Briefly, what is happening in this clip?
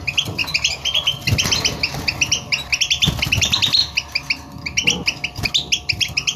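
European goldfinch twittering.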